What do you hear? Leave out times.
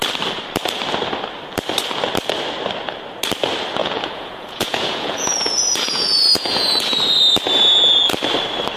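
Nordlicht 'Die Blutgrätsche' firework battery firing.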